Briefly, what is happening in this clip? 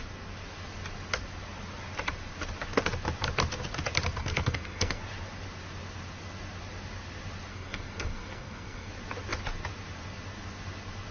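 Typing on a computer keyboard in several short bursts of rapid key clicks with pauses between, over a faint steady low hum.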